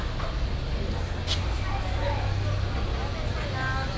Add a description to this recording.
Traditional evening market, traffic sound